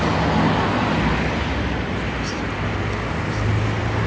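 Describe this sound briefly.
Road traffic: vehicle engines running and passing.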